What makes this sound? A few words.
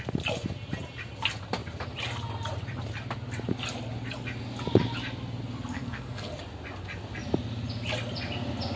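milk squirt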